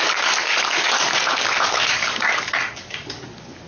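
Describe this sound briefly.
Audience applauding.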